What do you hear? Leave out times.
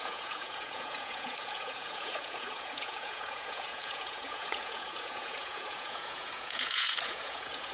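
Shallow river trickling steadily.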